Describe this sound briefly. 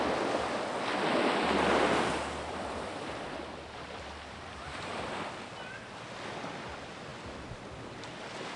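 Small waves breaking and washing up on a sandy beach.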